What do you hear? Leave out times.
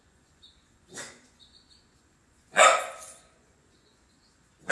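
Puppy barking.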